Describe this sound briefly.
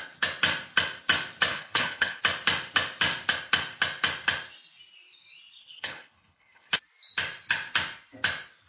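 Chef's knife chopping garlic directly on a stone countertop.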